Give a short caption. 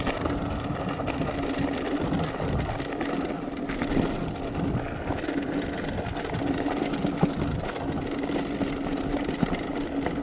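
Mountain bike rolling fast downhill on a gravel road: steady tyre noise with a steady buzz.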